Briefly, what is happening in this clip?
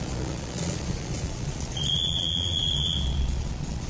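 Road traffic of motorcycles, cars and trucks passing, with engine and tyre noise.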